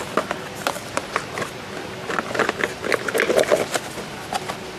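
Hands handling a clear plastic hinged parts case and the box inside it: a scatter of short plastic clicks and taps, busiest around the middle.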